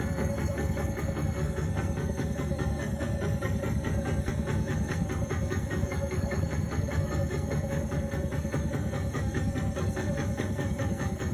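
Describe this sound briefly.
Indesit front-loading washing machine spinning, its drum knocking in a rapid, even rhythm over a steady hum.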